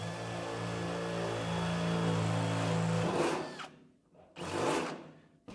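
Cordless drill running steadily for about three seconds as the bit cuts a test hole through the sheet-steel top of a toolbox, then stopping. Two short bursts of noise follow, about a second apart.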